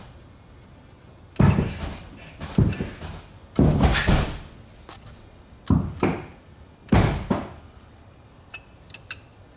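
Five heavy clunks, spaced about a second apart with a pause after the third, each fading over half a second, then a few light clicks near the end. The sound is a Ford Thunderbird's hydraulic lowrider suspension being dropped and jolted as its switches are worked.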